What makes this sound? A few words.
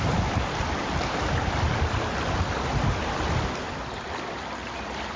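stream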